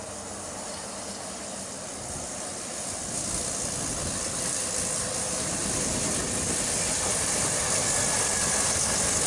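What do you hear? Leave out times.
Narrow-gauge diesel locomotive hauling a tank wagon, its engine running steadily and growing louder as it draws near.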